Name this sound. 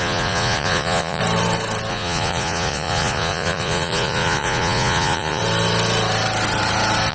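brush cutter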